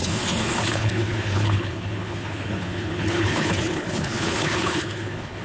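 Steady low hum inside a car cabin, with several short scratchy scrapes as waxed thread is drawn through a hand-sewn leather steering-wheel cover.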